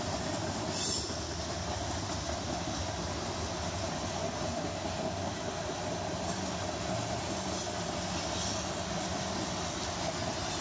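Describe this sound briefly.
Loaded coal hopper cars of a long, heavy CSX freight train rolling past at close range: a steady loud rumble and clatter of steel wheels on the rails, with a steady ringing note over it.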